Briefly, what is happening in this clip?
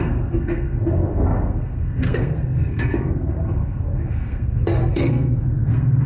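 Metal parts clinking and knocking against a stainless steel washing machine tub while a gear drive unit and its pulley are fitted by hand.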